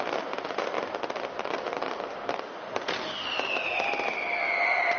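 Fireworks exploding overhead: a dense crackling of crackle stars with many sharp pops. About three seconds in, a long whistle starts and falls slowly in pitch.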